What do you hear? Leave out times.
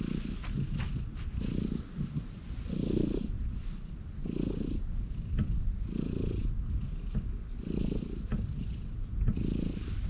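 Ginger-and-white cat purring close to the microphone while it is stroked on a lap.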